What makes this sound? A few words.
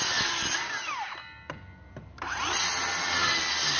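circular saw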